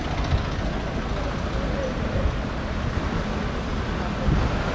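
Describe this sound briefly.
Street traffic ambience: cars driving past and moving through a junction.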